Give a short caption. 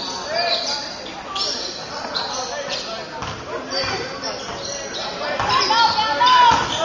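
Live basketball play in a gym: sneakers squeaking in short bursts on the hardwood floor, the ball bouncing, and players calling out indistinctly, all echoing in the large hall.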